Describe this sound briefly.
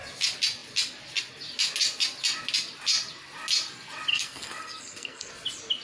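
A fantail giving a quick run of about a dozen sharp, short scolding calls.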